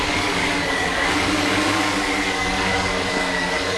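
Eight-rotor multicopter drone flying, its propellers and motors giving a steady buzzing hum with a high whine that wavers slightly.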